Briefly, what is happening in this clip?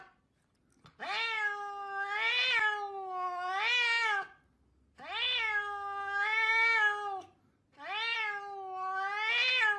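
Domestic cat meowing over and over: about six long, drawn-out meows that waver up and down in pitch, with short pauses between them. The first call slides downward.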